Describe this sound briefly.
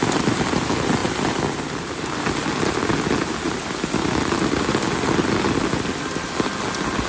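Steady rain falling, an even hiss of rain on surfaces.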